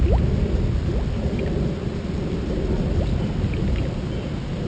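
Rebel Pop-R topwater popper being twitched across a pond, making faint pops and small splashes on the water, under a steady low rumble.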